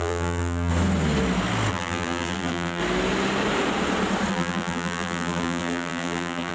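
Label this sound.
siren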